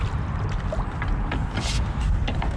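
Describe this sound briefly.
Light water splashing and dripping as a small hooked fish is brought to hand at the surface, with scattered small clicks of fishing tackle being handled over a low steady rumble.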